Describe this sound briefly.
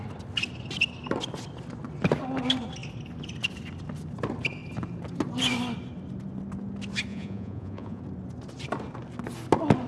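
A tennis rally on a hard court: a string of sharp racket strikes and ball bounces, with the players' footsteps on the court between them.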